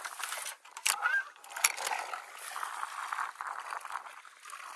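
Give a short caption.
Water sloshing and gurgling against the hull of a small plastic mini pontoon boat on open water. The sound is irregular.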